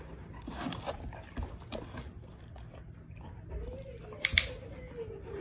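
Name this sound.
clicker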